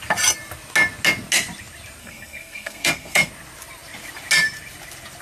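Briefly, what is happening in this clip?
Cleaver striking a thick wooden chopping block while cutting green onions, lemongrass and galangal: irregular sharp knocks, single or in quick runs of two or three.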